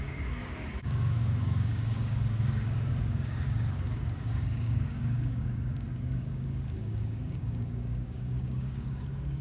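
A steady low motor rumble that comes up suddenly about half a second in and holds, with faint light ticks over it.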